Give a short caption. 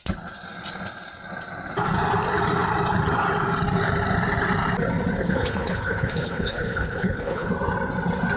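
Gas burner of a small metal-melting furnace being lit: a few sharp pops and sputters.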